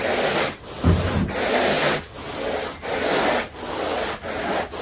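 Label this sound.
carpet groomer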